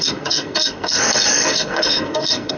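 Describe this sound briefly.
Metal hand tool working on an old mountain bike's parts.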